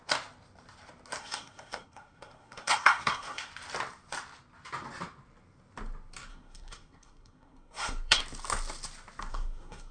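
Trading cards and cardboard packaging being handled and set down on a glass counter: irregular rustles and light taps in bursts, the busiest about three seconds in and again near the end.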